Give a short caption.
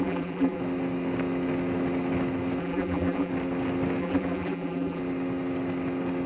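Yamaha outboard motor running steadily at high speed, its pitch held constant, with water rushing and spraying off the hull and wake.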